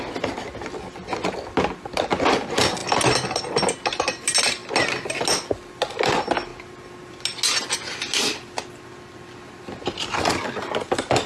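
Christmas ornaments being rummaged through and handled, a run of sharp clinks and knocks against each other and their container, with a short lull about two-thirds of the way through.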